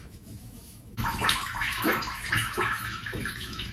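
Cold water running from a bathroom sink tap and splashing, starting about a second in and going on unevenly.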